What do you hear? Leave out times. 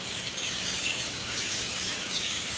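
Many blackbirds calling in the treetops: a continuous mass of overlapping high chirps and chatter.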